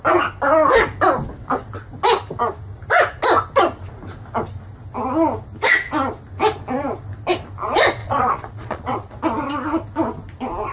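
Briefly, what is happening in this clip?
Small puppy barking at its own reflection in a mirror.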